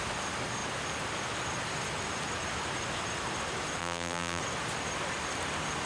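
Steady low hum of road traffic at a roadside, with a faint high steady tone over it.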